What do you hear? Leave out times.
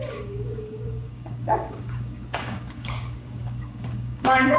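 Dog whining in thin, wavering high whines.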